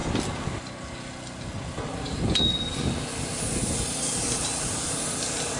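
Handling noise of a metal clamp being worked onto steel greenhouse hoop tubing, with one sharp metallic click and a short ring about two and a half seconds in.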